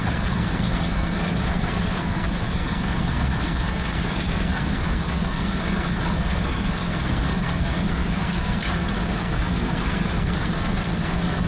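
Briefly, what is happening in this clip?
Small Ruston Hornsby diesel shunter's engine idling steadily.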